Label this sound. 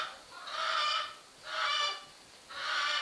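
bird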